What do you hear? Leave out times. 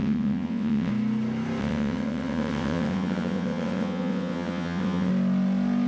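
VW dune buggy's engine running under load on a chassis dyno.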